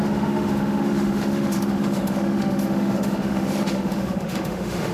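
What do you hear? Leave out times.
Goggomobil's small two-stroke twin-cylinder engine running steadily at low speed as the car drives along, heard from inside the cabin.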